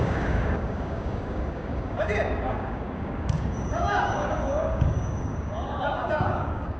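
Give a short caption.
Jokgu ball being kicked during rallies.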